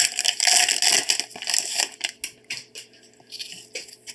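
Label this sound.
packaging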